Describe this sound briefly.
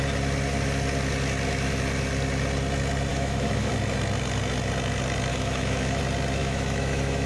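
Tractor-driven wheat thresher running steadily, the tractor engine and spinning threshing drum making a constant hum.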